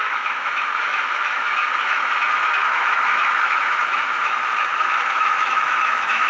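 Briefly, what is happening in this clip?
A Class 08 shunter diesel engine sound file, recorded from a real vacuum-braked 08, plays through a model locomotive's small DCC decoder speaker.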